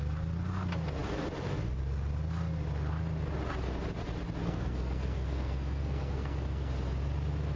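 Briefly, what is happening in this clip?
Jeep Grand Cherokee WJ engine working under load at low, steady revs on a slow off-road climb.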